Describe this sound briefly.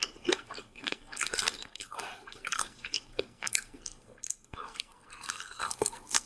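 Crispy seasoned fried chicken drumstick being bitten and chewed close to the microphone: a long run of sharp crunches from the fried coating, with chewing between them.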